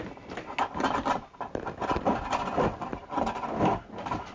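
A BAL Accu-Slide steel slide-room cable being pulled through its pulleys and guided by hand, making irregular scraping and rubbing noises.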